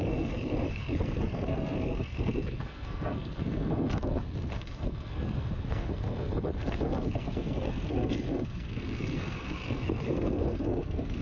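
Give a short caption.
Wind buffeting the microphone of a camera riding on a mountain bike, over the steady rumble of knobby tyres rolling on dirt singletrack. Scattered short knocks and rattles come from the bike over bumps.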